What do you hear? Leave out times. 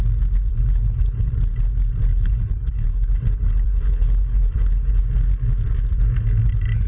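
Wind buffeting and road rumble on a bike-mounted GoPro microphone as a fixed-gear bicycle is ridden fast through city traffic.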